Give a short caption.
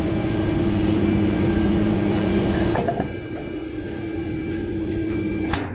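Steady machine hum from a running CNC wood lathe, with several fixed tones and a few light clicks.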